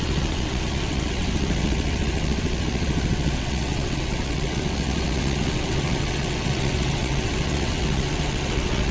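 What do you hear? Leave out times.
Helicopter engine and rotor drone, steady and unchanging.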